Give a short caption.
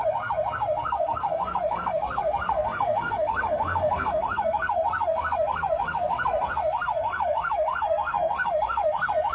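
Emergency siren at a crash scene sounding a fast, steady yelp.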